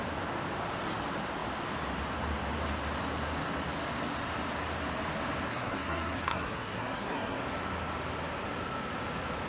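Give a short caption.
Steady street noise of traffic and heavy truck engines running, with a low rumble throughout.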